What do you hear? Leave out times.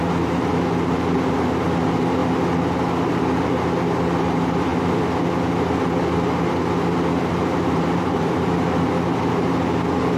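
1979 Kmart 20-inch box fan, model K-223, running steadily: an even motor hum under a rush of air from the blades. The fan is freshly cleaned and oiled, and the motor is in good condition.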